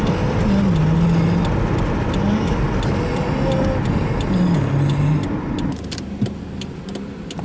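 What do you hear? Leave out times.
Car driving, heard from inside the cabin: a steady rush of engine and road noise.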